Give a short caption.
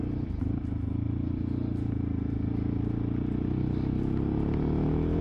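Mondial RX3i Evo's 250 cc single-cylinder engine running at low road speed, heard from the rider's helmet.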